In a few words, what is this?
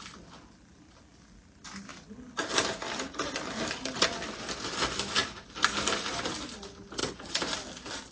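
plastic bag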